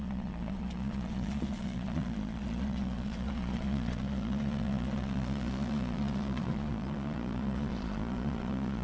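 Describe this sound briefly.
Kubota SVL75-2 compact track loader's diesel engine running steadily under work.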